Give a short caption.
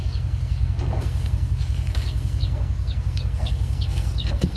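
Chickens clucking, with rapid runs of short high cheeps.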